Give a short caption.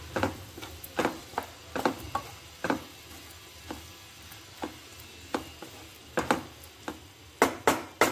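Spatula stirring cooked watermelon-rind curry in a nonstick pan: irregular scrapes and knocks against the pan over a faint sizzle.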